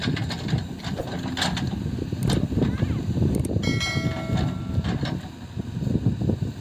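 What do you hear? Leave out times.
JCB 3DX backhoe loader's diesel engine running under load as its backhoe bucket drags and scrapes loose soil, with scattered clicks and knocks.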